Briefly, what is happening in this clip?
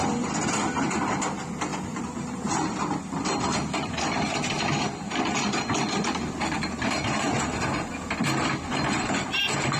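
Tata Hitachi 210 Super hydraulic excavator working: a steady diesel engine drone under frequent clatter and knocks as the steel bucket scrapes and drags rocks and mud.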